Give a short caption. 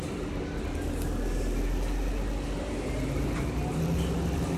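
Interior ride noise of a 2002 Orion VII CNG 40-foot transit bus under way: a steady engine and drivetrain hum over road noise, with a few sharp rattles from the cabin.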